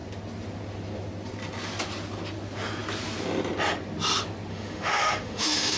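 A man's heavy breaths and snorts: four loud ones in the last two and a half seconds, the final two longest, over a steady low hum.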